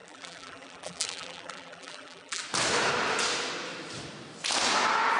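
A few sharp knocks, then kendo fencers' kiai shouts: one loud, drawn-out yell begins about two and a half seconds in and fades, and a second one starts about four and a half seconds in and is held to the end, as the fencers move into a strike.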